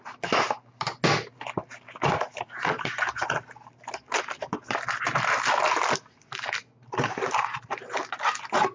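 Sealed cardboard box of hockey cards being torn open by hand, then its foil card packs handled: a run of irregular crinkles and rips, with one longer tearing noise about four and a half seconds in.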